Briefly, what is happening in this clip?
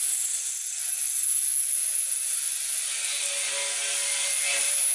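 Milwaukee Fuel cordless drill running under load, its bit cutting into a cast aluminium cover to trim it for clearance: a steady motor whine with grinding noise.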